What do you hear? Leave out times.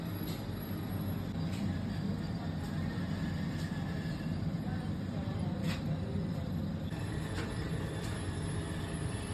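Steady machinery noise from a Sangak bread production line, the dough sheeter, conveyor and tunnel oven running, with occasional light clicks and knocks.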